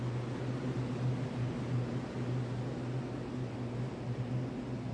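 Steady low mechanical hum of an underground railway platform: one deep, even drone with a fainter hiss above it.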